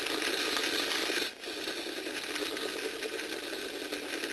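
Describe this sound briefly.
Motorized Lego Technic vehicle's small electric motor and plastic gears running, a gritty, ratchety whirring.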